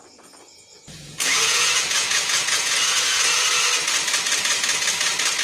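Electric starter cranking a Honda Vario 110 carburettor scooter's single-cylinder four-stroke engine, starting about a second in and running on steadily without the engine catching. The engine won't fire on the electric starter, which the mechanic suspects comes from incorrect top (cam) timing.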